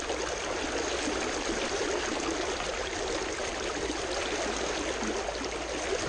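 Fast creek current rushing steadily, a continuous even wash of water from a stream running high.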